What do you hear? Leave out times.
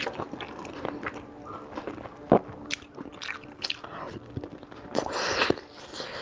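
Close-miked chewing and biting of rice and chicken curry eaten by hand, a dense run of small clicks and mouth sounds.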